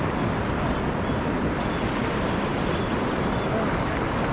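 Wind buffeting the microphone: a steady low rumbling noise.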